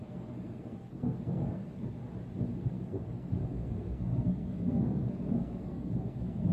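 Rolling thunder: a long low rumble that swells about a second in and rolls on in several surges.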